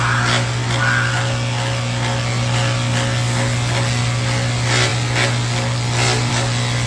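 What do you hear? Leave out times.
Electric pet clippers running steadily with a low, even hum as they shave through a cat's matted coat.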